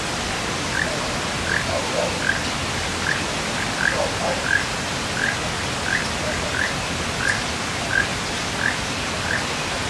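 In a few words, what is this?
animal call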